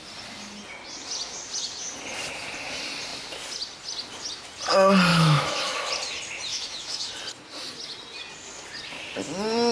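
A man yawning as he wakes. There is one long, loud yawn falling in pitch about halfway through, and a shorter groan that rises and falls near the end. Faint bird chirps sound in the quiet between.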